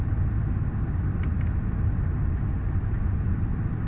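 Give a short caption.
City bus under way, heard from inside the cabin: a steady low engine and road rumble, with scattered small rattles and clicks.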